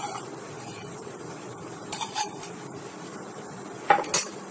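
A few light clinks and knocks of a non-stick wok being handled on an induction cooktop, two of them close together near the end, over a faint steady hum.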